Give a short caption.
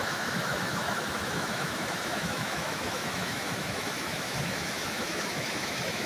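Steady rushing of a small waterfall and beck in spate, brown floodwater pouring over limestone ledges into a swollen river.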